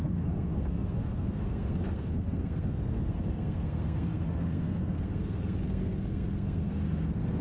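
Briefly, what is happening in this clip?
Harley-Davidson V-twin motorcycle engine running steadily at cruising speed, buried in heavy wind rush on the microphone.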